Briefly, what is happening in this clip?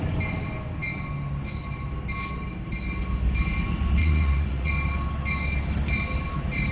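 A 1944 steam locomotive approaching with a low rumble that builds.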